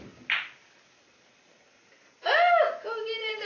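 Pool balls clicking and rolling apart just after a break shot, with one sharp ball-on-ball click under half a second in. After a short silence, a high drawn-out voice sound in two rising-and-falling notes near the end is the loudest thing heard.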